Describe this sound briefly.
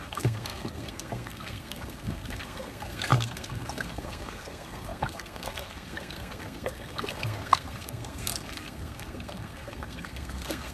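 Sea water lapping and trickling among the rocks of a breakwater, a low steady wash with faint scattered clicks and knocks.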